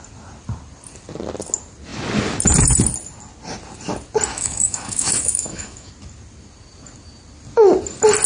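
A puppy whimpering: three short whines with a falling pitch near the end, and a loud brief rustle of handling noise about a quarter of the way in.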